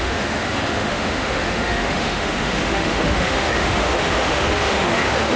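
Steady outdoor rushing noise, growing slightly louder toward the end, with a few faint short high chirps.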